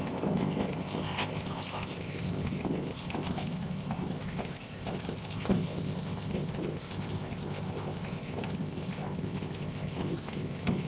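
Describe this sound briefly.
Small aluminium boat underway on a lake: water lapping and splashing against the hull.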